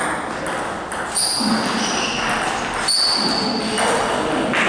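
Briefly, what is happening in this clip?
A table tennis rally: a celluloid/plastic ball is struck by the rubber paddles and bounces on the table.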